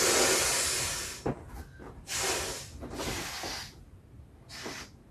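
Air hissing from the Intex Wave Rider GP500 inflatable jet ski in several bursts: one long hiss at the start, then three shorter ones with short gaps between.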